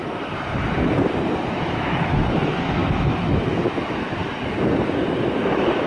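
Jet engine noise of a twin-engine airliner climbing out after takeoff: a steady rumble with uneven, crackling swells.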